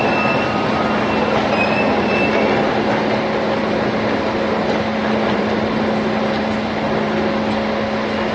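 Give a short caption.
A diesel railcar pulls into a station platform alongside standing passenger coaches.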